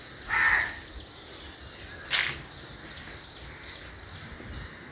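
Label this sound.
crow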